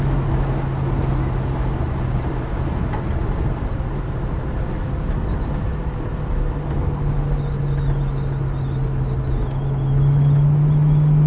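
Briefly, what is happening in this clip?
Car engine and tyre noise heard from inside the cabin while driving on an open road.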